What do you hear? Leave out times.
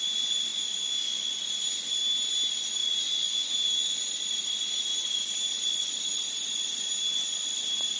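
Tropical forest insect chorus: a steady, shrill, high-pitched drone that holds one pitch throughout.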